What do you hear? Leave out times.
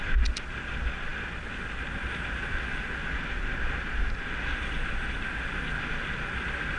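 Mountain bike heard from onboard, clattering and rattling over a rock garden.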